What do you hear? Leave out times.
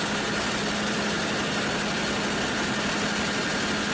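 Sawmill machinery running steadily: a loud, even mechanical din with a constant low hum.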